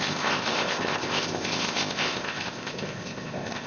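Shopping cart with a plastic basket on a metal frame rolling and rattling over a hard store floor, with a few sharper clacks in the first second.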